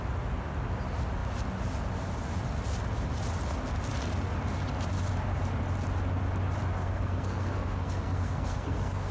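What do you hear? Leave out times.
Open-air ambience over a grass field.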